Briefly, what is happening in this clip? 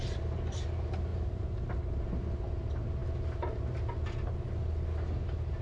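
A party fishing boat's engine running steadily, a low drone with a constant hum over it, and a few scattered short clicks and knocks on top.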